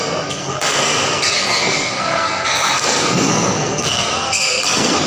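Badminton doubles rally: rackets hitting the shuttlecock and players moving on the court, with spectators' voices and shouts throughout.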